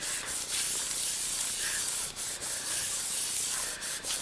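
Hands rubbing and pressing over a sheet of cardstock, a steady dry paper rustle with a few light strokes, as the card is smoothed down onto a stencil wet with paste to take a print.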